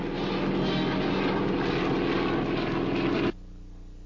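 Engine and rotor noise of a large twin-engine military transport helicopter hovering, steady, on an old newsreel soundtrack. It cuts off abruptly about three and a half seconds in, leaving only a faint low hum.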